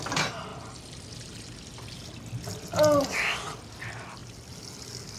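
Kitchen tap running, a steady trickle of water. A brief voice sound comes about two and a half seconds in.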